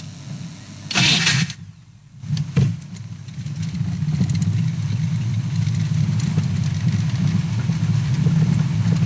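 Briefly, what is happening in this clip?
Safari vehicle's engine starting.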